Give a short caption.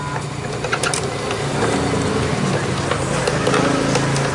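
Scattered light plastic clicks and rattles as wires are tucked into an opened Philips blender base and its plastic housing is handled.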